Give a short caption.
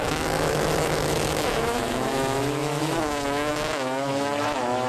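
Toyota Starlet drag cars making hard passes down the strip, one after another. Their engines rev up in repeated rising sweeps, dropping back at each gear shift and climbing again.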